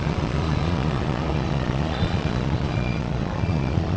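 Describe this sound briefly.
Street traffic of scooters and motorbikes heard from a slowly moving motorbike: a steady low rumble with no sudden events.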